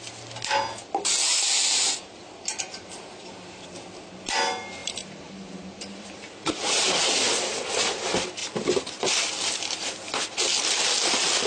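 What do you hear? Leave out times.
Small brass and metal parts clinking and clattering as they are handled, with several longer stretches of paper rustling from packing paper.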